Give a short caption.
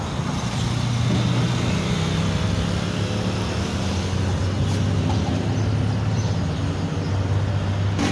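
Street traffic.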